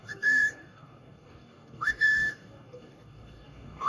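Three short, breathy whistles about two seconds apart, each sliding quickly up to one pitch and holding it briefly.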